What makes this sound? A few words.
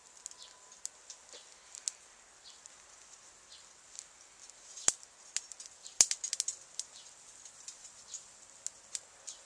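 wood fire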